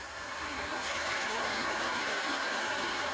Soundscapes > Urban
A Tram driving by at high speed in Hervanta/Hallila, Tampere. Some car traffic or wind may be heard in the background. The sound was recorded using a Samsung Galaxy A25 phone